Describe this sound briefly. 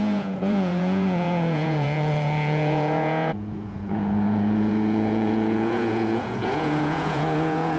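Rally car engine at full throttle, its pitch climbing steeply and dropping back again and again as it revs through the gears and lifts off. The sound breaks off abruptly a few times.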